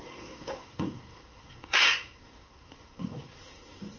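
A single sharp clap about two seconds in, with a short ring of the room after it: a sync mark for a recording that has just started rolling.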